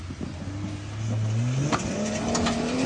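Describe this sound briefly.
Lifted Jeep Gladiator's engine crawling at low steady revs.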